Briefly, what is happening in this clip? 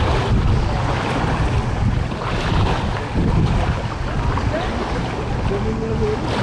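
Small waves lapping on a pebbly shore, with wind buffeting the microphone as a low rumble and faint voices of people on the beach.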